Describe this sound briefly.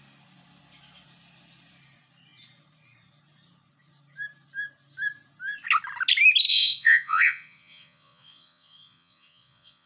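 Male white-rumped shama singing: about six loud bursts of fast, varied whistled and rattling notes.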